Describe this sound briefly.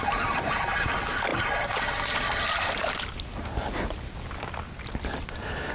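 Water sloshing and trickling.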